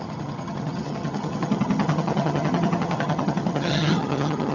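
Military aircraft approaching, a rapid even beating that grows louder over a couple of seconds, with a brief rush about four seconds in, over the steady rumble of the transport vehicle.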